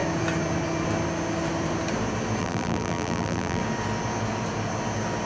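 Commercial ice cream batch freezer running with a steady mechanical hum while it dispenses freshly churned ice cream. The tone of the hum changes about two seconds in.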